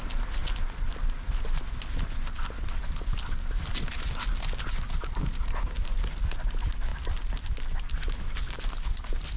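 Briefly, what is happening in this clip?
Rapid, rhythmic knocking and rubbing from a camera harness on a walking dog: its paw steps and the mount jostling on its back, over a low rumble.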